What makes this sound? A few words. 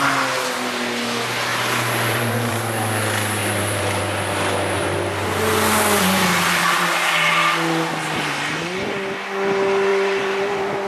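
car engine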